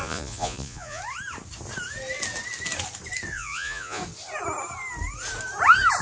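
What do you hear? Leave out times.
Two-day-old puppies whining and squealing.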